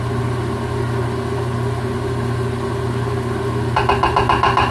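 Steady background hiss and hum, then about four seconds in a quick run of about ten rapid, ringing taps, roughly eight a second: a measuring cup knocked against the food processor's bowl to shake out the last of the olive oil.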